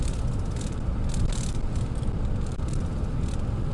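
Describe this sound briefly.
Renfe Alvia train running at over 200 km/h, heard from inside the passenger car: a loud, steady low rumble and rush with frequent light clicks and rattles.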